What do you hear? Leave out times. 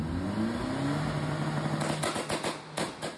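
First-generation Škoda Octavia RS's 1.8 turbo four-cylinder revved through its exhaust.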